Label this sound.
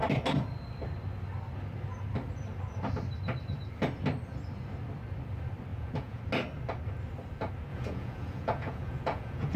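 metal parts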